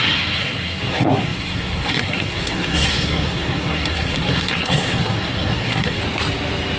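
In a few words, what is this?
plastic bag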